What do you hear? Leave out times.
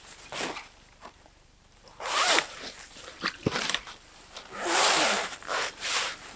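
The zip of a camouflaged tent-style photo hide being pulled open in several short strokes.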